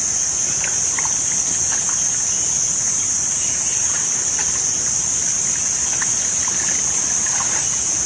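Steady, high-pitched insect chorus, with a few faint scattered clicks.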